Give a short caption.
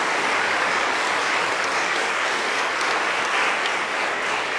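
Audience applauding.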